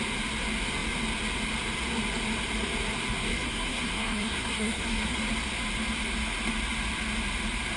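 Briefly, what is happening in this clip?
Steady rush of air over a glider's canopy and fuselage in flight, heard from inside the cockpit.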